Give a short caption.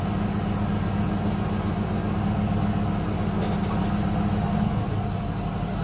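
1995 Mustang 5.0 HO's 302 Windsor V8 running loud through exhaust with the mufflers replaced by straight pipe and the catalytic converters still in place.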